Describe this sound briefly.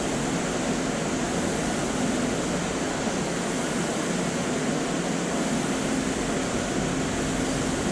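Steady rushing noise with a low, even hum underneath, holding at one level throughout.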